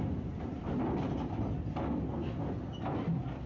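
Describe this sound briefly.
Heavy truck's diesel engine running as it rolls slowly off a ferry onto the dock.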